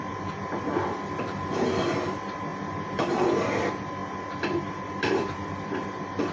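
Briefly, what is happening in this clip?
A spoon stirs and scrapes a thick coconut and milk-powder mixture around a pan, making irregular scrapes and knocks against the metal. The mixture is being cooked down until it holds its shape and leaves the pan. A steady high hum runs underneath.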